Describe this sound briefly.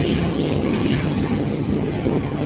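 Container wagons of a freight train rolling past.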